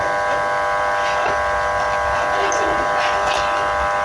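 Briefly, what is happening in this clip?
Steady electrical buzz made of many even tones, with a few faint clicks and plastic crinkles as a utility knife cuts through bubble wrap on a small box.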